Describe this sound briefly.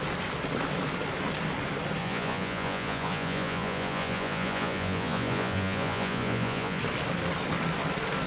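Steady rush and splash of running water, even throughout with no distinct drips or impacts.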